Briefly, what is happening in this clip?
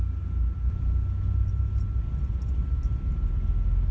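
Low rumble of a car's engine and tyres heard from inside the cabin as it moves slowly along, with a faint steady high whine over it.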